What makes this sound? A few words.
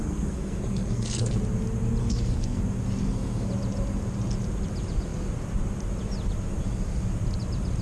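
traffic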